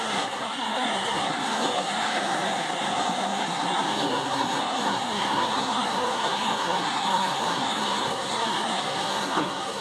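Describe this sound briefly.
Model freight train rolling past on the layout's track: a steady whir of small wheels on rails.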